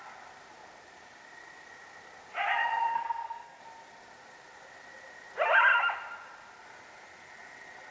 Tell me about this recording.
Coyotes howling at night in Yotatiro/zoom h4n from a far distance/processed a bit with Adobe Soundbooth